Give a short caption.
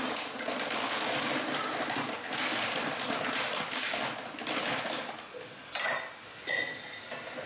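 Dry pet kibble poured from a bag into a hard canister.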